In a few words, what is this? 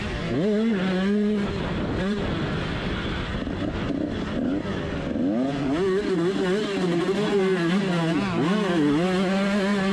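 dirt bike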